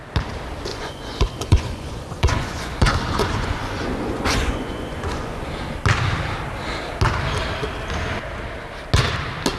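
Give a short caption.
Basketball bouncing on a hardwood gym floor.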